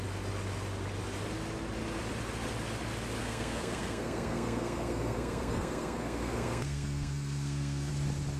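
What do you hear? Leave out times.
Fishing boat's outboard motor running under way, with wind and water rush.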